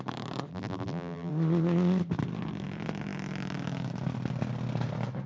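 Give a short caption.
Rally car engines at full throttle. First a Subaru Impreza Group A's turbocharged flat-four climbs through its gears, its pitch rising and dropping again with each shift.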